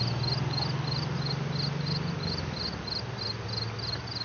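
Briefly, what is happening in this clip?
Diesel engine of a CSX freight locomotive running as it approaches slowly.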